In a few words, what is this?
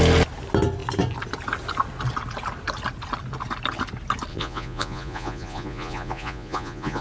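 dog drinking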